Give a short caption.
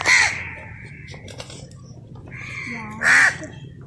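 Crow cawing.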